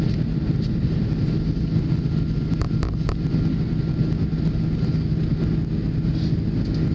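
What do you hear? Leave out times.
Jet airliner engines heard from inside the passenger cabin during the climb after takeoff: a loud, steady drone with a strong low hum under a broad rush of air.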